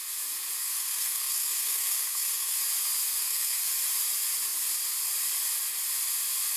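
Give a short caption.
Climax geared steam locomotive.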